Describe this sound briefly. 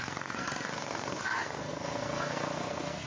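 A pack of motorcycles running together as they escort a bullock cart, growing louder as they approach, with men's voices shouting over the engines.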